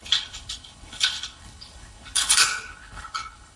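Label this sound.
nut and bolt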